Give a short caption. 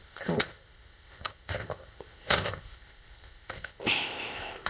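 Handling noises: scattered light clicks and knocks, spread irregularly through the stretch.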